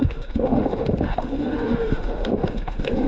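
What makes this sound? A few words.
water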